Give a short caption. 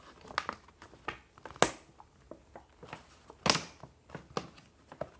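Paper gift bag being pulled open at its stapled top.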